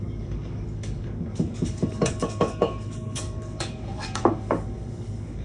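Spatulas knocking and scraping against stainless steel mixing bowls and a plastic dish while butter is scraped in. It is a quick run of light clinks and knocks, some with a short metallic ring from the bowl.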